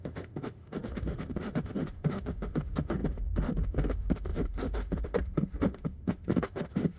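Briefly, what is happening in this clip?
Cordless drill turning slowly at part trigger, spinning a speaker voice-coil former, with a fast, even run of clicks and a low hum underneath.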